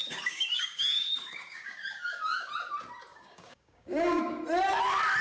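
A woman screaming in fright: a long, high scream at the start that falls away into shorter cries, then a second loud, high scream from about four seconds in.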